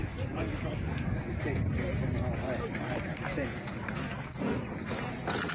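Murmur of people talking nearby, with a few clopping hoof steps from racehorses being walked in.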